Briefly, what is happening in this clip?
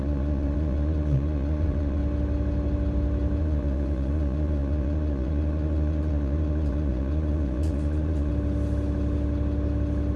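Heard from inside a 2005 New Flyer D40LF bus.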